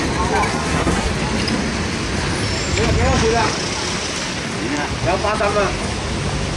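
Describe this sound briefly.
Busy city street ambience.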